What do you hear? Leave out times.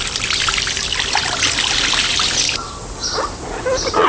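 Water from a garden hose trickling and splashing into a plastic bowl as meat is rinsed.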